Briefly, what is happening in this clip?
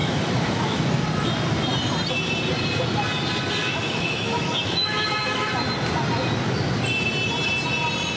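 Dense motorbike and car street traffic running steadily, with many short horn toots sounding again and again throughout.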